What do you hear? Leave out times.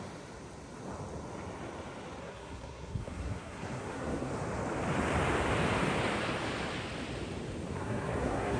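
Sea surf.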